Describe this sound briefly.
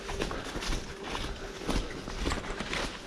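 Quick footsteps crunching through dry leaf litter.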